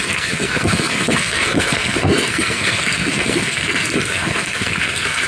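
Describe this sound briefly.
Dry leaves and embers crackling and hissing in a small open fire.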